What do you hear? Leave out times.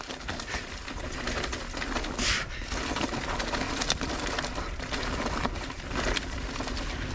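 Mondraker Crafty Carbon R electric mountain bike rolling down a dirt trail: steady tyre noise and the bike rattling over rough ground.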